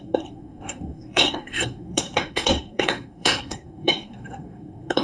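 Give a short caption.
Metal mesh sieve of chickpea flour tapped over a glass bowl, sharp taps and light metallic clinks as the flour is shaken through.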